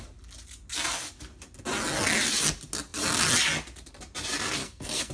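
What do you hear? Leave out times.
Corrugated cardboard flaps being bent, creased and rubbed down by hand.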